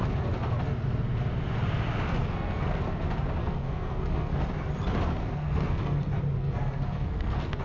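Diesel engine of a Volkswagen 17.210 city bus running under way, heard from inside the passenger cabin: a steady low hum over road noise, with light rattles from the body.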